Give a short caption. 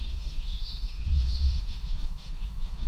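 Steady high-pitched chirping of insects and birds outdoors, over uneven low thuds and rumbling that swell a few times.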